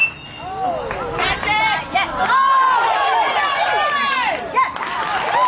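A metal youth baseball bat strikes the ball once with a sharp ping, then many spectators shout and cheer loudly as the ball is in play.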